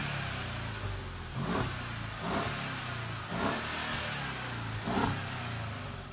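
Mercedes-Benz CLS550's twin-turbo V8 exhaust idling, with the throttle blipped four times; each rev rises and falls quickly, the last the loudest.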